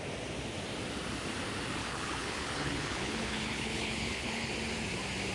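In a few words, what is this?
waterfall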